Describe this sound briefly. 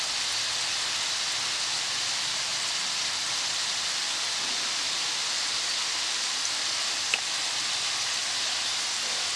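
Chicken pieces with carrots, green peppers and spring onions sizzling steadily in sauce in a pan, with a few light clicks of the spatula against the pan.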